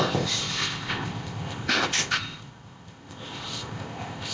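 Kitchenware being handled: a sharp clatter about half a second in, then two quick knocks close together near the middle.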